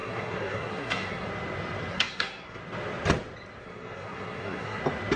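A metal baking sheet of cinnamon rolls being taken out of an electric oven and set on the stovetop, with the oven door handled: a few separate knocks and clanks, the sharpest about three seconds in, and a quick cluster of clicks near the end.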